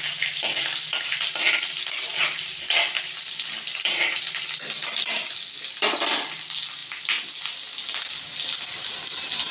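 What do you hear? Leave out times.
Grated ginger, green chilli and cumin sizzling in hot oil in a steel kadhai, stirred with a metal spoon that scrapes and clicks against the pan.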